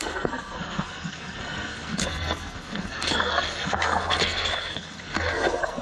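Water rushing and sloshing around a small skiff being poled through a fast tidal current, with a low rumble coming and going and several sharp knocks.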